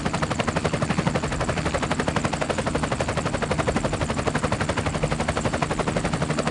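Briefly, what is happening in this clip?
Multirotor drone's propellers whirring steadily and loudly, a rapid flutter over a steady hum.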